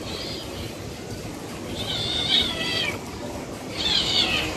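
Kitten meowing three times in high-pitched cries, a faint one at the start and two louder ones later, the last falling in pitch: distress calls of a kitten caught in shrub branches.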